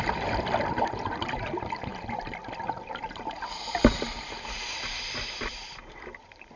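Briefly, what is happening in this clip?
Scuba regulator breathing heard underwater through a camera housing.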